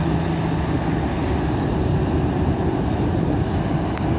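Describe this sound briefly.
Wind buffeting the microphone over a low airport rumble.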